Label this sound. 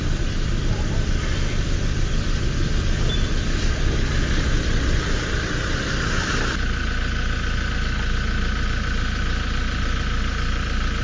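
car engine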